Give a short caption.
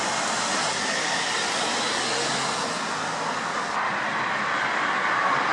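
Street traffic: cars driving past one after another, their tyre and engine noise swelling and fading in turn.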